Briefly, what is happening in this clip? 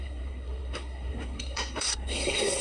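Metal spoon and chopsticks clinking against a ceramic soup bowl and plate.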